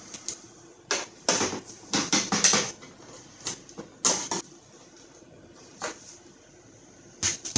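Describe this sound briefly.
Irregular clicks, taps and rattles of hands working the F-150's third brake light and its wiring connector in the opening at the top of the cab.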